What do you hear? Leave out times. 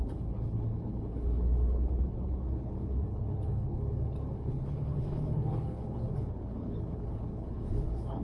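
Inside a moving city transit bus: steady engine hum and road rumble as the bus drives along.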